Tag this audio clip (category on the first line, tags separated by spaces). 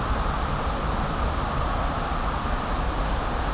Soundscapes > Nature
data-to-sound Dendrophone sound-installation